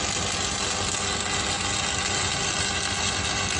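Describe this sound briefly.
Stick (shielded metal arc) welding on steel plate: the arc crackles and sizzles steadily, with frequent sharp pops, and runs without a break.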